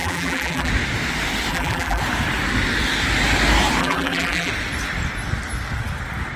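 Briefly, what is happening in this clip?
Street traffic.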